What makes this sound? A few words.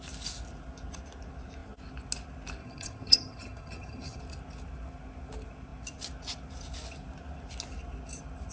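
hand tools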